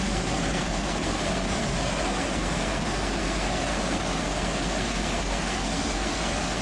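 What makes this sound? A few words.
ship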